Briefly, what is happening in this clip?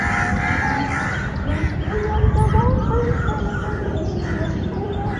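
Crows cawing again and again, with a few bursts of low rumble.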